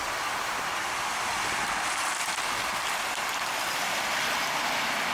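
1990 Cadillac Brougham with its 5.0 L V8 driving away at low speed: a steady, even rushing sound of engine and tyres, with wind on the microphone.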